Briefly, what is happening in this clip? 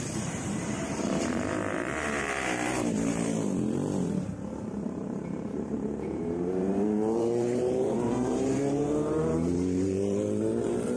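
A group of sport motorcycles riding past one after another.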